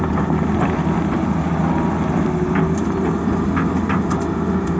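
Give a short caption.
Tata Hitachi crawler excavator's diesel engine running steadily under load, its pitch shifting slightly now and then as the arm works. Scattered knocks and scrapes of the steel bucket on rock and stones.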